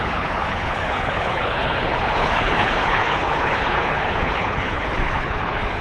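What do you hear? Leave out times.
Airbus A330-300's Rolls-Royce Trent 700 turbofan engines running as the airliner rolls down the runway after landing.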